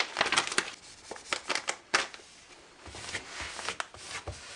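Clear plastic transfer foil over a vinyl stencil crinkling and crackling as it is rubbed down by hand onto jacket fabric and lifted back at a corner: a scatter of short, irregular crackles and rustles.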